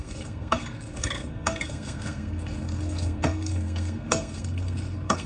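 Soft, well-cooked boiled potatoes being mashed in a stainless steel saucepan with a red plastic grid potato masher: repeated pressing and squishing, with an irregular light knock of the masher against the pan every second or so. The potatoes give way with little effort because they are boiled very soft.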